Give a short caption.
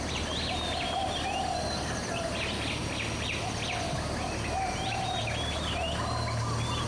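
Dawn chorus of many birds singing and calling at once.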